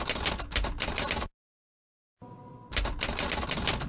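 Two quick runs of sharp clicks, about seven a second. The first run stops about one and a half seconds in, and a second shorter run comes near the end.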